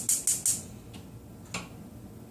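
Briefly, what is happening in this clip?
Kitchenware clinking as a ceramic plate and a cooking pot are handled.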